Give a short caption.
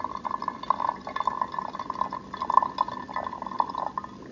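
Bunn ThermoFresh drip coffee maker brewing.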